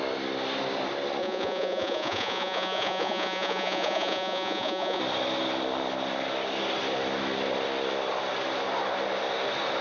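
Vickers Viscount's four Rolls-Royce Dart turboprop engines running as the airliner taxis: a steady engine drone with a high, thin whine above it.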